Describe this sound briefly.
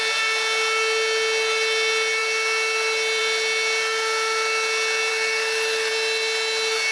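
Handheld router running at speed with a small carving bit cutting freehand detail into a wooden sign: a steady motor whine with the rasp of the bit in the wood.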